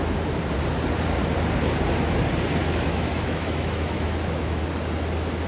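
Atlantic surf breaking in low rows and washing up a sandy beach: a steady hiss of waves, swelling slightly about one and a half seconds in.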